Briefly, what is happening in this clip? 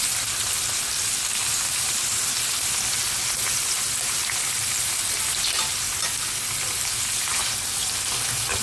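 Beef rib finger meat sizzling steadily in a stainless steel frying pan.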